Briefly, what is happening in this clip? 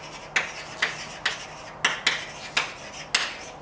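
Chalk writing on a blackboard.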